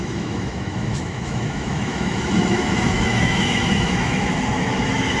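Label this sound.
electric train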